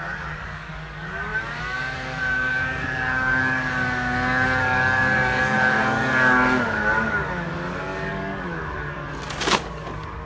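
Snowmobile engine revving: its pitch climbs, holds high for a few seconds, then falls away. A single sharp knock comes near the end.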